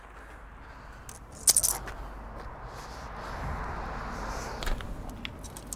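Handling noise from a folding rule being readied and laid on asphalt: rustling and scraping with a few sharp clicks, the loudest about one and a half seconds in, and a rush of noise through the middle.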